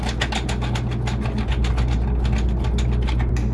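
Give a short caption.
Screwdriver backing small screws out of a metal light-fixture mounting bracket.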